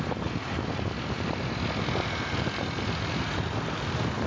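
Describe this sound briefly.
Car driving through city traffic: a steady low rumble of road and engine noise.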